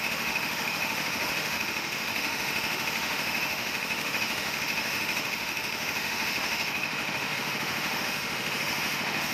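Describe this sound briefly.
Sawmill running steadily as a log is fed through the saw on its carriage: an even machine drone with a steady high whine, no breaks.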